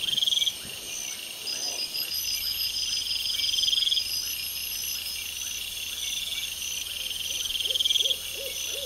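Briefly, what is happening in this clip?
Night woodland ambience of insects chirping.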